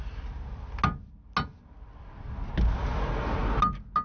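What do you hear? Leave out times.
Metal tools clinking and knocking against a steel lower suspension arm and its mounting as it is worked loose from the rusted-in mount, with scattered sharp taps, a few of which ring briefly.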